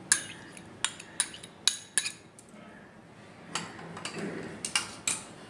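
A metal spoon clinking and scraping against glass bowls as thick sour curd (yogurt) is spooned out onto the salad. It makes a series of sharp clinks, most of them in the first half and again near the end, with a softer scrape in between.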